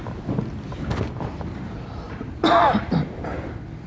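A brief, loud throat clearing close to the microphone, about two and a half seconds in, over low room murmur.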